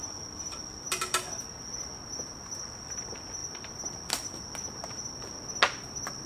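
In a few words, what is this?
acorn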